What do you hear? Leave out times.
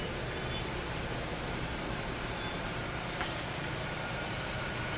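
Ford-chassis Coachmen Class C motorhome driving in slowly and pulling up close, its engine a low rumble that grows louder as it nears.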